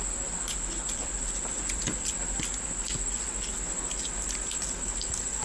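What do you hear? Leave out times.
Two people chewing and biting into samosas: scattered wet mouth clicks and smacks, with a steady high-pitched whine underneath.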